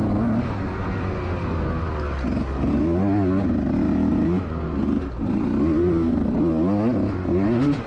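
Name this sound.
dirt bike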